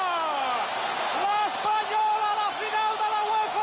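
A man's voice shouting long, drawn-out cries celebrating a goal, one falling near the start and then held high with brief breaks, over the steady noise of a cheering stadium crowd.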